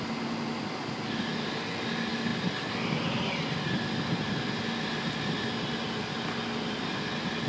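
A crane's engine running steadily while the hook is lowered, with a thin whine that comes in about a second in.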